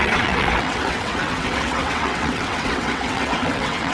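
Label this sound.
bathtub filling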